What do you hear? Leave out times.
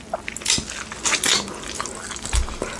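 Close-miked biting and chewing of sauce-coated corn on the cob: irregular sharp crunches and pops as the kernels are bitten off, with wet mouth sounds between them.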